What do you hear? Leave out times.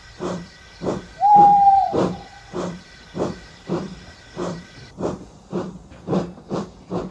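Steam locomotive starting away with its train.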